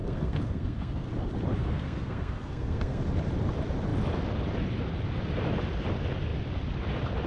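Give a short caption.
Wind buffeting the microphone of a helmet-mounted camera on a fast mountain-bike descent, over the rumble of tyres on a dirt trail.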